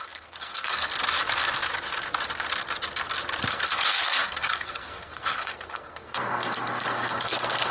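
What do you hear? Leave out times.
Hands kneading and shaping white-bread dough on a floured countertop and on a sheet of baking paper: bouts of scraping and rustling.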